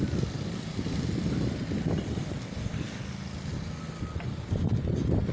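Low, uneven rumble of an engine running, with wind buffeting the microphone.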